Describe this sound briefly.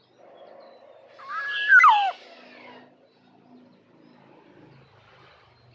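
Black-naped oriole calling.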